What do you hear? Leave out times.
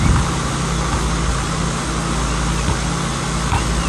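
Scattered thuds of a basketball bouncing on an outdoor court, over a steady low rumble of background noise.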